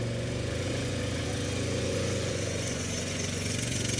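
Yamaha Grizzly ATV engine running at steady, moderate revs as the quad pulls away through snow.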